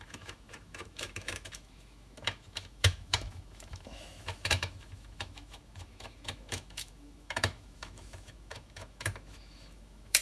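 Irregular light clicks and taps of a screwdriver and small screws against a laptop's plastic case as screws are removed, with a brief louder clatter near the end.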